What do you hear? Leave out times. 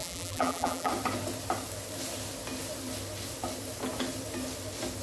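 Thinly sliced vegetables stir-frying on high heat in a non-stick pan, sizzling steadily.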